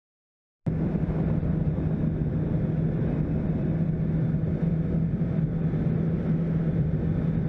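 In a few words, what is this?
motorcycle engine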